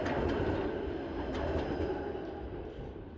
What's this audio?
Sound effects > Vehicles
Tram00044195TramPassing
Audio of a tram passing nearby. Recording was taken during winter. Recorded at Tampere, Hervanta. The recording was done using the Rode VideoMic.
city, field-recording, tram, tramway, transportation, vehicle, winter